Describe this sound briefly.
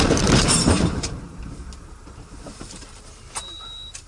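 Road and engine noise of vehicles on dash-cam recordings, changing abruptly between clips.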